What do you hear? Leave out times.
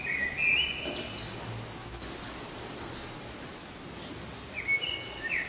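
Eurasian blackbird singing in phrases.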